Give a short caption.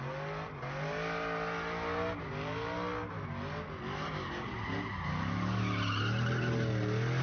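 Pickup truck doing burnout donuts: its engine revs up and falls back over and over while the rear tyres squeal and skid on the pavement.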